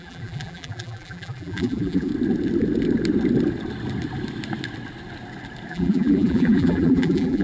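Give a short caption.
Scuba diver breathing through a regulator underwater.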